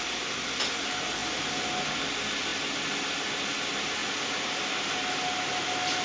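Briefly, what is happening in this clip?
2010 Toyota Camry's 3.5-litre V6 idling steadily with the hood closed and all the lights switched on, heard as an even hum under a hiss.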